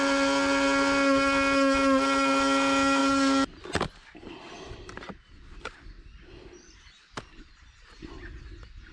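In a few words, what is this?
power tool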